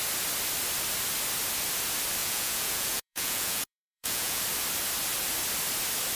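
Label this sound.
static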